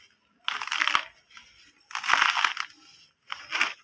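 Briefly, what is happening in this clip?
Hands crushing and crumbling dry, dusty balls of packed yellow brick dirt, a gritty crunch in bursts.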